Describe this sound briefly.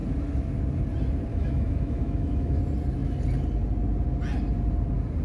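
Road noise inside a moving car: a steady low rumble of engine and tyres.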